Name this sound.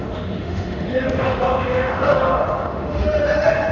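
voices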